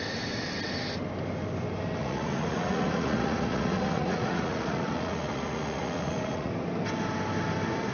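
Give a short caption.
Hydraulic system of an Altec DC47TR digger derrick working as its boom is swung and positioned.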